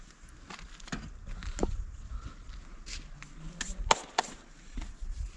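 Scattered light scuffs and knocks from a small solar panel being handled and shifted on a concrete rooftop, mixed with footsteps, over a low rumble; the sharpest knocks come about four seconds in.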